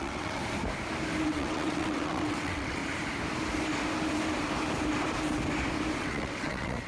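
JR East E657 series limited express electric train passing through the station at speed without stopping: a loud, steady rush of wheels on rail with a low steady hum and a few sharp rail clicks, easing off near the end as the last car goes by.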